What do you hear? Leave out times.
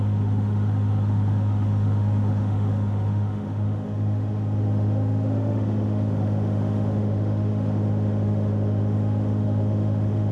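Cabin drone of a Cirrus SR22's six-cylinder piston engine and propeller in cruise flight, heard from inside the cockpit.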